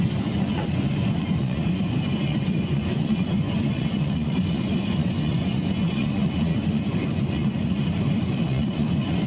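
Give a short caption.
Heavy diesel machinery running steadily at a quarry, a dense continuous engine noise.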